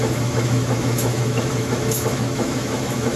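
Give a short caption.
Old top-load washing machine agitating during an empty rinse cycle. A steady motor hum runs under water sloshing and churning in the tub.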